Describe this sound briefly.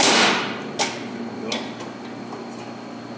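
Plugs of a Dutchess BMIH-9SQ dough divider head being tapped by hand into the head's knife grid, snapping into place. Irregular sharp knocks with a short ring.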